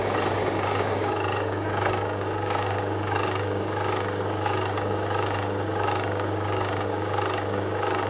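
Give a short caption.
Drill press running at slow speed with a large 90-degree countersink bit, cutting a countersink in a panel's hole. The motor hums steadily.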